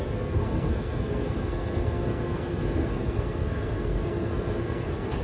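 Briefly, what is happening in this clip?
Train locomotive cab while running: a steady low rumble of engine and wheels on the rails, with a faint steady whine and a few sharp clicks.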